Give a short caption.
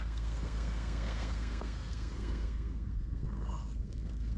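Wind buffeting the microphone in a steady low rumble, with waves washing on the beach behind it and a few faint clicks.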